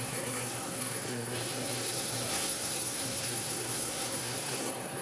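Very fine abrasive paper rubbing on a spinning wooden goblet on a wood lathe: a steady sanding hiss over the lathe's constant hum and a thin high whine, the hiss stopping near the end as the paper comes off. It is the light final sanding after a shellac sealer coat, to knock down raised grain.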